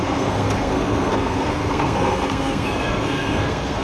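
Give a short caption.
Steady background rumble of road traffic.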